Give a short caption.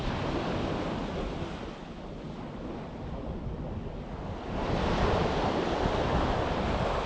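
Sea waves washing onto a beach in slow, repeated surges.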